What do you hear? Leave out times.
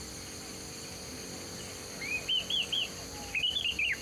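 Sooty-headed bulbul calls.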